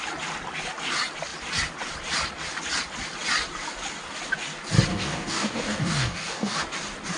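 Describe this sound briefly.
Water splashing and trickling as men scrub a Kerala tusker's hide by hand in a shallow pool: a continuous run of quick wet rubbing strokes.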